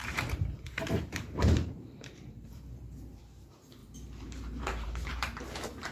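A refrigerator door shut with a thump about one and a half seconds in, among light handling clicks. Near the end come quicker small clicks and rustles as things are handled at the stove.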